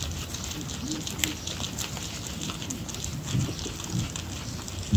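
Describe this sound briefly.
Several guinea pigs chewing fresh leafy greens: faint, rapid, irregular crunching and nibbling clicks throughout.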